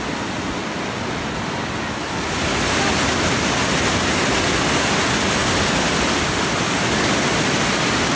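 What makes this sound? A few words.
river rapids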